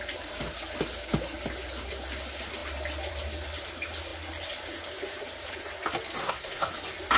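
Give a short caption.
A hand trowel smoothing wet cement mortar, giving wet scraping and squelching with scattered small taps.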